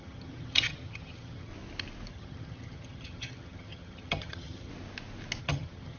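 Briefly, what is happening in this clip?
Small sharp clicks and taps of phone parts being handled and pressed into place inside an opened Sony Xperia Z5 Compact, about five louder ones spread out with a few fainter ticks between, over near-silent room tone.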